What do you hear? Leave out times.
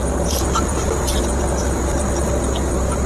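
A steady low hum and hiss of background noise.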